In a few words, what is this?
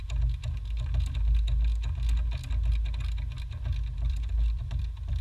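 hand tools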